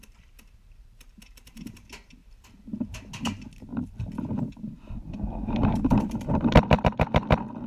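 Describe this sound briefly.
Paintball markers firing rapid strings of shots in several bursts.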